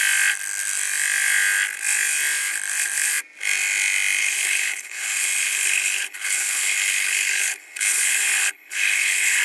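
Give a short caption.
A flat scraper cutting the inside of a macrocarpa pine bowl spinning on a wood lathe.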